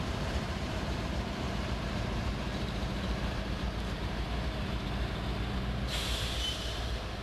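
Norfolk Southern ES44DC diesel locomotive's engine running with a deep steady rumble as it pulls slowly past. About five and a half seconds in, a loud hiss of air joins it.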